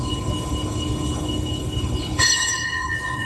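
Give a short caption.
A short descending chime of pitched notes.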